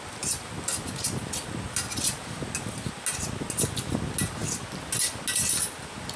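A metal fork clinking and scraping against a stainless steel plate as noodles are picked up and eaten: a run of short, sharp clinks and scrapes.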